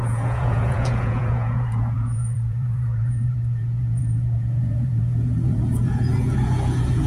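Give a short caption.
Steady low hum.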